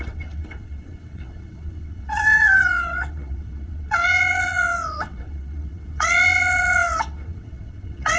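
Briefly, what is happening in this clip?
A cat meowing over and over.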